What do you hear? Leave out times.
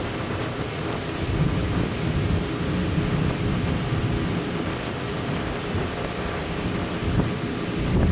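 Wind rushing over the microphone and water noise of a boat running at speed, with the low drone of its Yamaha 250 four-stroke outboard underneath.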